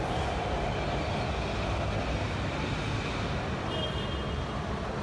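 Low, steady rumble of an electric metro train running on the elevated track, slowly fading as it moves away.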